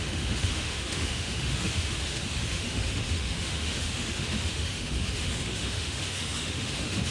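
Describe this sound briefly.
Very heavy rain pouring down in a steady, dense hiss, with a low rumble underneath.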